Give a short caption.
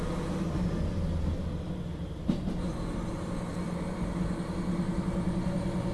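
KiHa 40-1700 diesel railcar under way, heard from inside the car: the underfloor diesel engine's steady drone and running noise, growing slowly louder.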